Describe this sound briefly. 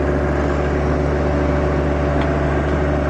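John Deere 1025R compact tractor's three-cylinder diesel engine running steadily at working throttle.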